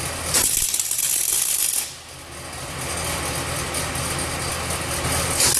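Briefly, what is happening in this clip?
Welder building up the worn pivot pins of a tractor seat bracket with weld. It makes a steady crackling buzz over a constant hum, in several passes, some of them louder and hissier.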